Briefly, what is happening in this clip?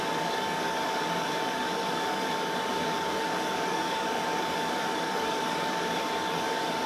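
Solder fume extractor fan running steadily: a constant airy hiss with a steady high whine.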